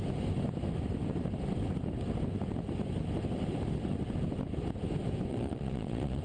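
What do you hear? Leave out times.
Cessna 172M's four-cylinder Lycoming engine and propeller running at a steady drone in flight, heard from inside the cabin.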